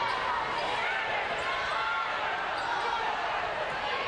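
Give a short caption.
Basketball game sounds: sneakers squeaking on the hardwood court and the ball bouncing, with voices throughout.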